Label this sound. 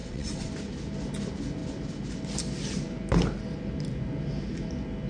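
knock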